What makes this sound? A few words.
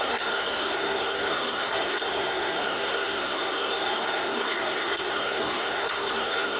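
power saw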